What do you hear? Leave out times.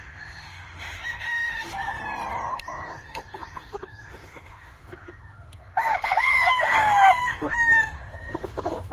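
Gamefowl roosters crowing over and over, with clucking between the crows.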